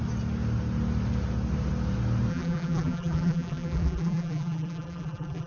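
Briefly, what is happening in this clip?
Motorboat engine running steadily under way, with water and wind rushing past.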